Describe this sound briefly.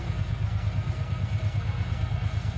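Diesel freight locomotive running under load as it pulls a cut of freight cars through a yard, a steady, heavy, pulsing engine drone with a few sharp clanks along the way.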